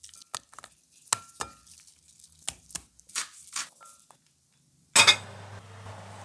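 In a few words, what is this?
knife chopping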